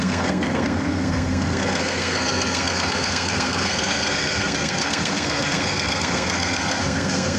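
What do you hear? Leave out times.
Diesel engines of Komatsu hydraulic excavators running steadily under load while digging hard limestone.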